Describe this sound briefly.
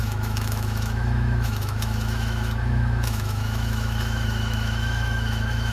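Stick-welding arc from a 6013 rod crackling in several short bursts.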